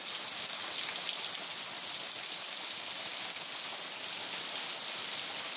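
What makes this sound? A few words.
rain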